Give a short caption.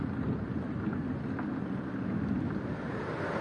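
Steady low rumble of ocean surf.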